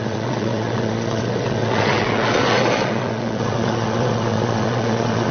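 Steady low machine hum throughout, with a brief rustling scrape about two seconds in.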